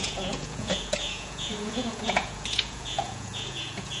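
Onion and tomato masala frying quietly in oil in a pan, a faint patchy sizzle with a few small clicks. A faint child's voice is heard in the background about two seconds in.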